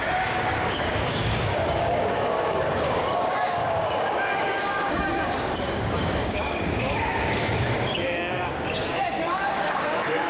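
A basketball being dribbled on a hardwood court, with sneakers squeaking as players cut, and indistinct voices of players and spectators ringing in a large arena.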